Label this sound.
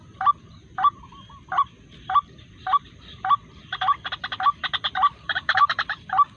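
waterhen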